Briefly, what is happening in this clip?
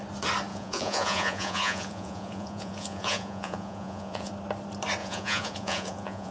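Wooden spatula stirring a thick, creamy sauce with meat-substitute strips and mushrooms in a stainless-steel pan, giving irregular scrapes and soft clicks against the pan. A steady low hum runs underneath.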